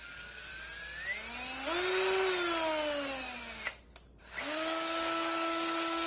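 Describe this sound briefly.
Cordless drill driving an M6 tap into a hole in a plastic PC fan frame, cutting threads.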